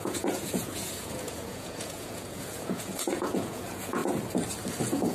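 A spatula scraping and tapping against a stainless-steel cake ring while spreading whipped cream, giving a scatter of short clinks and squeaks.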